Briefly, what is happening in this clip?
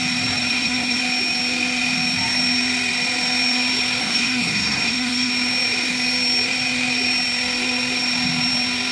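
CNC wood router spindle running with a steady, even whine of several fixed tones as its small bit cuts engraved grooves into a wooden door panel.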